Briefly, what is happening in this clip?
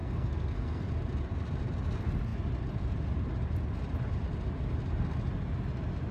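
Steady low roar inside the cabin of a VW T6 bus with the 2.0 TDI 204 hp twin-turbo diesel, running flat out in sixth gear at close to 200 km/h: engine drone mixed with wind and tyre noise.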